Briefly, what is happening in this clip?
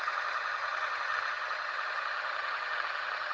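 Märklin HO model of a DB class 648.2 diesel railcar running along the track, its sound decoder playing a steady diesel engine sound over the motor and wheel noise.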